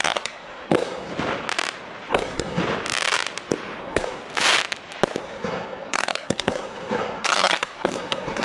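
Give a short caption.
A 25-shot, 20 mm consumer firework cake (Piromax PXB2212 Prime) firing in a steady run.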